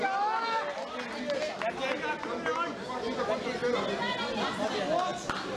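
Boxing spectators chattering: many overlapping voices talking at once, with no single speaker standing out.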